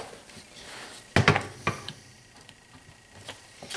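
Workshop handling noises from a lawnmower transmission case being worked with a rag on a wooden bench: a sharp knock about one and a half seconds in, a smaller one half a second later, and a few light taps near the end.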